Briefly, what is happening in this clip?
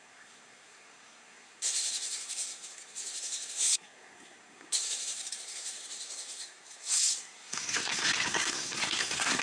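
A silicone pastry brush scrubbing across gimbap rolls in short bursts.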